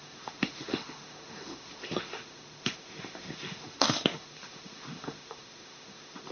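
Tabby kitten play-fighting with a person's sleeve: scattered fabric rustles and claw scratches, with a louder brief scuff about three and a half seconds in.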